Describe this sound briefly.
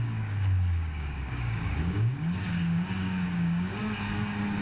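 Car engine and wind rush at highway speed, picked up by a camera mounted on the outside of the car.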